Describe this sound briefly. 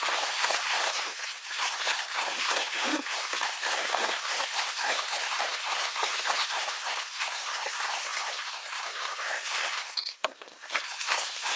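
Rushing water of shallow river rapids, a steady hiss.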